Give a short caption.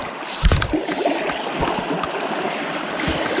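Steady rush of flowing river water, with a few brief knocks.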